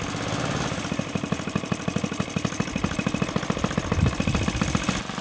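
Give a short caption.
Electric starter cranking the O.S. 120 four-stroke glow engine of a radio-control model plane.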